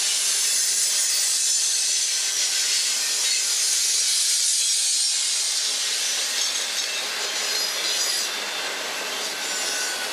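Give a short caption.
Double-stack intermodal freight cars rolling past on steel wheels and rail: a steady, loud rush with high-pitched wheel squeal running through it.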